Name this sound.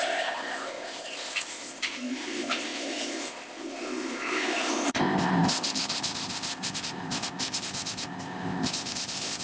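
spray gun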